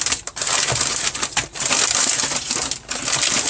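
Clear plastic zip-lock bag crinkling and rustling as hands rummage through the parts packed inside it, in several stretches broken by short pauses.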